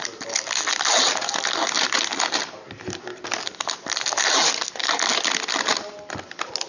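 Wrappers of 2016-17 Fleer Showcase hockey card packs being torn open and crinkled by hand, in several bursts with short pauses between.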